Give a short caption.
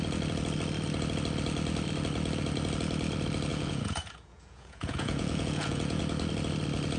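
Mitsubishi TL261 26cc two-stroke brush cutter engine running steadily at idle, warmed up and running smoothly.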